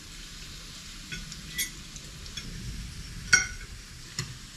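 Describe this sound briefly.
Bacon sizzling steadily in a frying pan without splattering, with a few sharp clinks of a metal fork against the pan as the cooked strips are lifted out.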